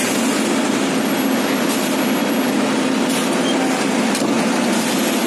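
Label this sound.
excavator engine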